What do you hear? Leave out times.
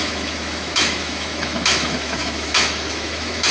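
Large Komatsu hydraulic excavator running with a steady low diesel drone while it loads sand.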